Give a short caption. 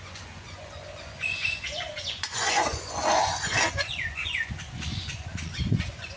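Small birds chirping in short, repeated calls over a low steady rumble.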